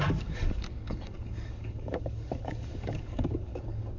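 Boat motor running with a steady low hum, with scattered light knocks and clatter from gear being moved around in the boat.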